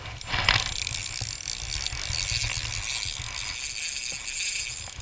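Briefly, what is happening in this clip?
Wind rumbling on the microphone while a spinning reel is handled.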